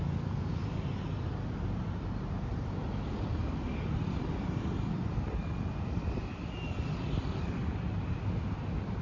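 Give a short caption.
Steady road traffic.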